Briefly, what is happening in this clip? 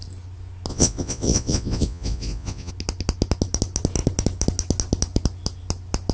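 Fingernails tapping and scratching on a small hand-held object close to the microphone. It begins as scattered single clicks.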